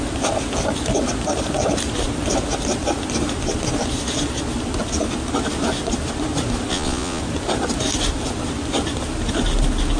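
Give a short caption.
A pen writing by hand on lined notebook paper: faint scratching, with many short ticks and strokes as each letter is formed.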